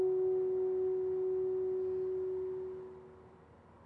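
Alto saxophone and piano holding a long final note that dies away: the upper notes drop out about two seconds in, and the main tone fades to room quiet about three seconds in.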